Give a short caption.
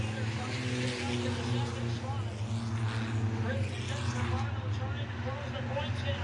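A pack of short-track stock cars racing, their engines droning steadily. Cars pass close several times with rising and falling sweeps.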